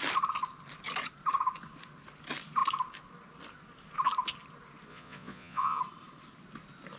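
A man chewing roasted bird close to the microphone: wet smacks, crunches and clicks come in short bursts about every second or so, and he then sips from the open end of a green bamboo tube.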